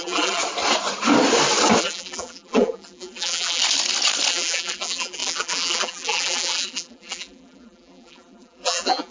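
Crinkly plastic fishing-lure packaging being handled, in irregular bursts of rustling over the first seven seconds, then a short sharp sound near the end.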